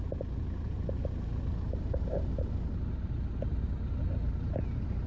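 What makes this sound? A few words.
truck engine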